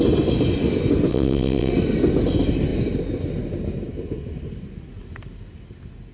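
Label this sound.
train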